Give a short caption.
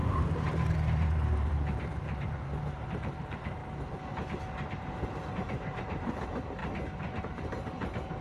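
Locomotive-hauled passenger train passing close by.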